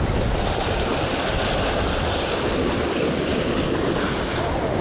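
Surf washing over the rocks at the foot of a sea cliff, a steady rushing noise, with wind buffeting the microphone.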